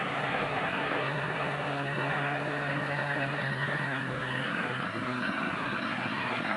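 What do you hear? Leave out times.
Supercharged V8 engine of a mini modified pulling tractor idling steadily, an even low engine note that neither rises nor falls.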